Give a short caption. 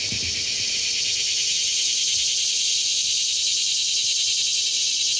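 A chorus of insects buzzing with a rapid, even pulsing.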